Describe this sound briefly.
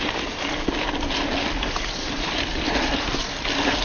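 Trek Supercaliber mountain bike being ridden over a rough, muddy forest trail: steady rolling noise from the tyres with scattered knocks and rattles.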